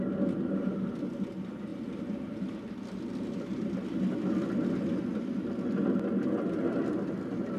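A model train running on the layout track: a steady rolling rumble of wheels on rail and the locomotive's motor, as a model Pennsylvania Railroad electric locomotive pulls passenger cars past.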